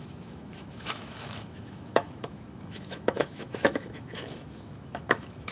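Plastic and metal parts of a new power steering pump and reservoir being handled: scattered sharp clicks and light knocks, a dozen or so, irregularly spaced.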